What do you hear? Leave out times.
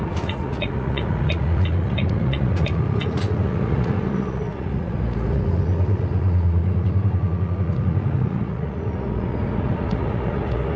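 Volvo truck's diesel engine running while driving, heard from inside the cab, its note rising and easing with the throttle.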